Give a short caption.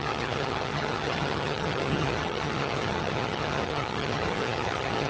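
Steady background noise, an even rushing hiss with a low hum under it.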